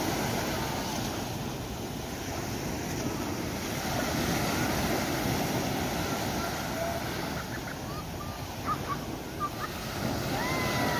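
Surf breaking and washing up a sandy beach, a steady rushing noise that swells and ebbs, with some wind on the microphone.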